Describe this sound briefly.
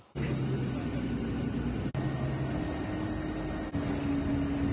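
Car driving, heard from inside the cabin.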